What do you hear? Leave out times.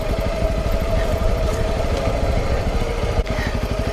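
Honda CRF300 Rally's 286 cc single-cylinder engine running at low, steady revs as the motorcycle is ridden slowly over slippery mud.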